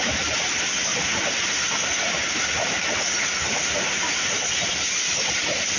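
Pakistan Railways passenger coaches rolling past close by: a steady loud rush of wheels on the rails, with irregular knocks underneath.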